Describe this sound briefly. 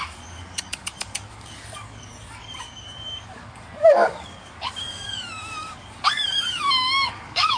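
Dogs whining and yipping in short, high, falling calls.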